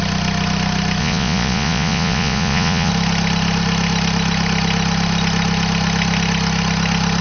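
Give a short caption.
VW Rabbit 1.6-litre four-cylinder turbodiesel idling steadily while its injection pump's idle speed screw is turned back.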